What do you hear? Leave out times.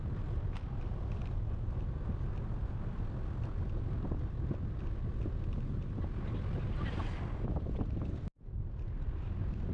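Wind buffeting the microphone of a camera moving along on a bicycle.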